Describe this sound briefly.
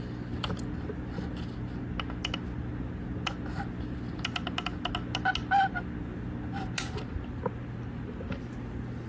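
Scattered light clicks and taps from soldering work on an e-bike motor controller's circuit board.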